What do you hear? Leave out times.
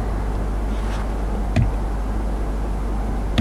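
Three faint, sharp clicks of a pen tip tapping the drawing surface during drawing, over a low steady hum.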